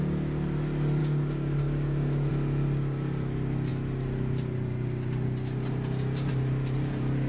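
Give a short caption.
Polaris RZR side-by-side's engine running steadily under way, heard from inside the cab, its pitch rising and falling a little with the throttle.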